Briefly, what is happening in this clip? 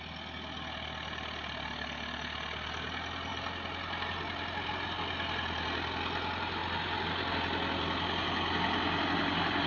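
Massey Ferguson 375 tractor's diesel engine running steadily as it works soil with its front blade. It fades as the tractor moves away.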